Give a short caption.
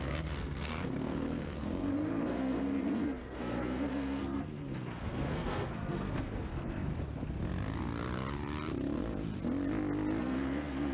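Motocross bike engine at race throttle, revving up and down again and again as the rider accelerates, shifts and backs off.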